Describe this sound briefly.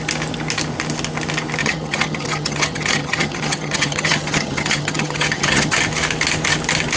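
Hand screwdriver turning small screws into the motor mount of an HSP RC truck's chassis.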